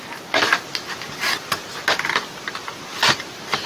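Short, sharp plastic clicks and taps from handling a motorcycle headlight unit in its plastic surround. There are about five or six scattered clicks, the loudest about two seconds and just over three seconds in.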